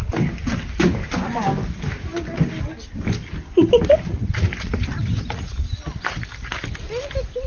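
Footsteps knocking on the wooden floorboards and doorstep of a log cabin: a string of irregular knocks.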